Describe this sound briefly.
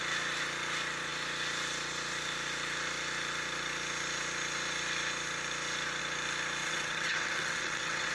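High-pressure washer running steadily, its motor and pump humming under the hiss of the water jet spraying against stone.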